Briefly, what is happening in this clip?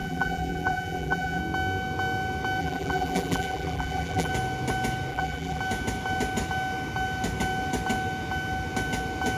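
Railroad crossing warning alarm from the signal post's loudspeaker.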